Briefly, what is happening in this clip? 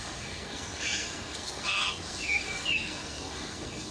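Hill myna calling.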